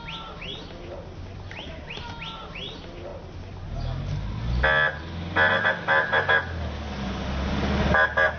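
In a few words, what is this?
vehicle horn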